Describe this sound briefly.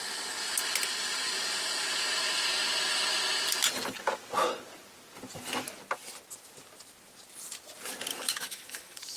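Butane soldering torch burning with a steady hiss as wire is soldered.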